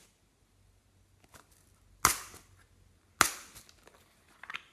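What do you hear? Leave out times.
Hard plastic bead case snapping open, with a few sharp clicks of its lid and clasp.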